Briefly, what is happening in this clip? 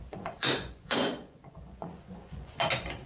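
Sharp metal-on-metal taps with a bright ring, as the wrist pin is knocked out of an antique engine's piston and connecting rod.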